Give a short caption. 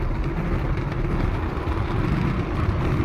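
A 45 mm gauge garden-railway train running along the track, heard from a camera riding on it: a steady rolling rumble from the wheels on the rails, with a constant hum running under it.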